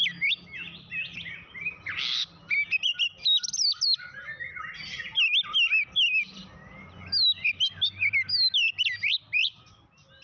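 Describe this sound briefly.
Oriental magpie-robin (kacer) singing: loud bursts of quick, varied whistled notes and chirps sweeping up and down, broken by short pauses.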